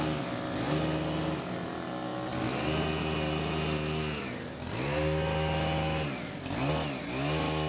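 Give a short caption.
Gas-powered pole hedge trimmer's small engine revving up and down over and over as it cuts through a hedge, falling back between bursts.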